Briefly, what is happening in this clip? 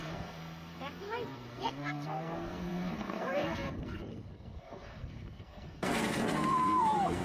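Rally car engine revving hard on a gravel forest stage, its pitch climbing and dropping in steps with each gear change.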